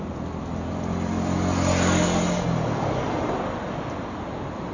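A motor vehicle passing on the road: engine hum and tyre noise swell to a peak about two seconds in, then fade away.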